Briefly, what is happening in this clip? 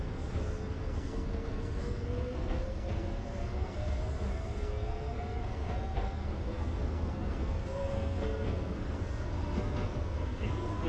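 Electric train running, heard from inside the car.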